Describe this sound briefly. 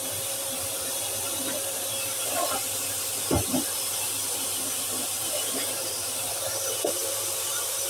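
Vacuum cleaner running steadily, its hose nozzle drawn over a bed quilt.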